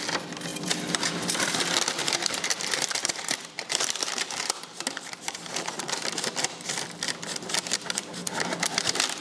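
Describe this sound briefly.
Coarse salt crust being scraped and wiped off the skin of a roasted pork belly.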